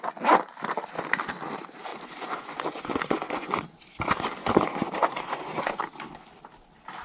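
Close rustling and handling noise, full of small clicks and crackles. It comes in two stretches with a short pause about three and a half seconds in, and thins out near the end.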